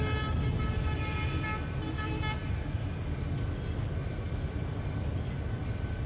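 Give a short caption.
Diesel locomotive-hauled train running past.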